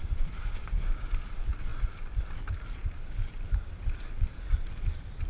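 Mountain bike rolling fast down a dirt singletrack: an uneven low rumble and thumping from the tyres and bike jolting over the trail, with a light hiss of tyres on dirt, a few small rattles and some wind on the microphone.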